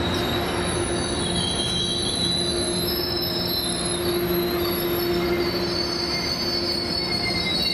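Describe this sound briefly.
Metrolink bilevel passenger cars rolling past, steel wheels squealing on the rails: a steady rumble with thin, wavering high-pitched squeals throughout.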